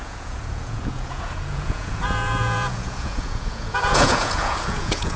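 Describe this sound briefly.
Street traffic rumble.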